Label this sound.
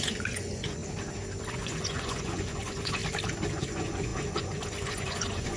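pouring milk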